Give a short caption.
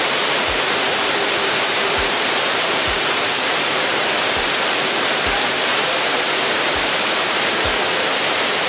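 Waterfall: a steady, loud rush of falling water, unchanging throughout.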